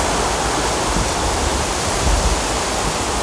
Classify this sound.
Soundscapes > Nature